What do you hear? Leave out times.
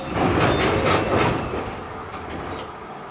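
Sliding passenger doors of an Enshu Railway electric train closing at a station stop.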